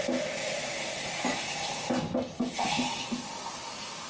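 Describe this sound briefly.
Kitchen tap running water into a plastic shaker cup, a steady rush with a few light knocks.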